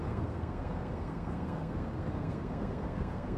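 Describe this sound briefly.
Diesel work locomotive and the flat cars it tows moving slowly along the track: a steady, dense rumble.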